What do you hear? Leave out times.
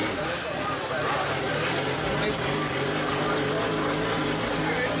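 125cc racing motorcycle engines idling and revving.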